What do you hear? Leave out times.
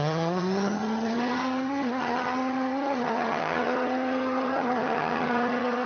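Norma M20FC sports-prototype race car's engine at full throttle on a hillclimb, its pitch climbing through the gears with sharp drops at each upshift.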